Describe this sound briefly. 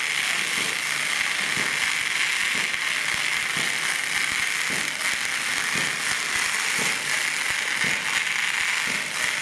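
Foam being sprayed from a hand-held foam lance: a steady jet hiss.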